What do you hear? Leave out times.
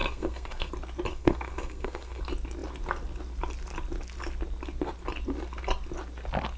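Close-miked chewing and crunching of spicy bone-in chicken feet: wet mouth sounds with many small, irregular clicks and crackles as the meat and skin are bitten and gnawed off the bones.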